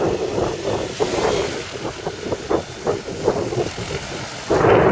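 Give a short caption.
Single-seat autogyro's engine and pusher propeller running as it taxis, with wind buffeting the microphone.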